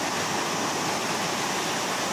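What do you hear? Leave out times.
Ocean surf washing onto a shallow sandy beach: a steady, even rush of small waves.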